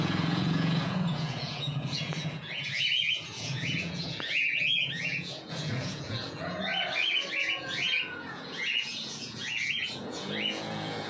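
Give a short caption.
Birds chirping: runs of short, high calls repeated throughout.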